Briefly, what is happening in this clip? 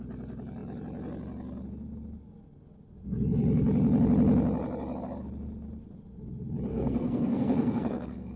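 Dump truck's diesel engine droning heard inside the cab.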